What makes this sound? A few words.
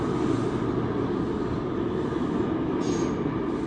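subway train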